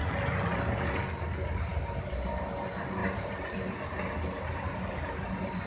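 Snack-puffing extruder line running: a steady machine drone and rumble with faint steady whines, and a hiss that fades out about half a second in.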